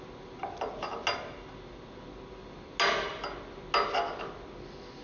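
Metal parts being handled on a steel fixture table: a cluster of light clinks about half a second in, then two sharper metallic knocks about two and a half and three and a half seconds in, each with a short ring.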